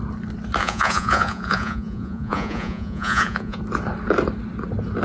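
A bite into a stuffed raw green bell pepper: sharp, crisp crunches about a second in as the teeth go through the pepper, then chewing with scattered smaller crunches.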